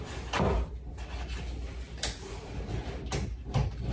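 Scattered light knocks and clicks with some rustling as packaging is handled inside a large cardboard box; the loudest knock comes about half a second in.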